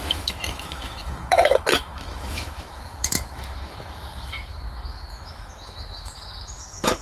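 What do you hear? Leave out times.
Irregular clinks and knocks of camp cookware being handled, with short stretches of liquid trickling and pouring, as coffee is made at camp.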